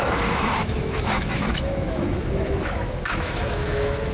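Brinjal being sliced into rounds on a bonti blade: a short scraping hiss of the cut at the start, then a few sharp clicks as blade and slices knock against steel.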